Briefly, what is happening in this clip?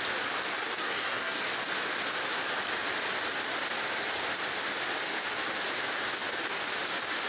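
Heavy rain falling steadily, an even hiss of drops on the ground.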